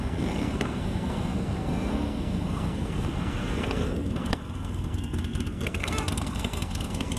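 Motorcycle engines idling with a steady low rumble, with voices in the background and a sharp click about four seconds in.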